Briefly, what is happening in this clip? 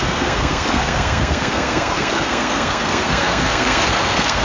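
Small sea waves breaking and washing over the shallows at the shoreline.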